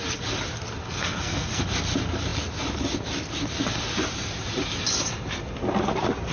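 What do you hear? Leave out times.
Wet squelching and soft clicks of hands pressing a spice-and-herb stuffing into skinned frogs over a metal bowl.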